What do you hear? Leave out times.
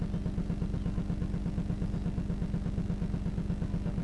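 A small motor running steadily: a low, constant mechanical hum with a fast, even pulsing.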